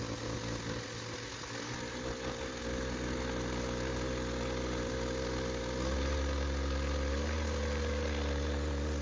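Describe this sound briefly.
Viking 130 four-cylinder aircraft engine and propeller on a Zenith 750 Cruzer, running on a taxi test close to the microphone.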